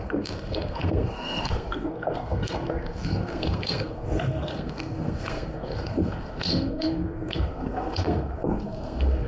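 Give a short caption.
Hands handling a plastic PoE extender, zip ties and cable while tying the extender to a weight. Scattered small clicks, crinkles and rustles come throughout.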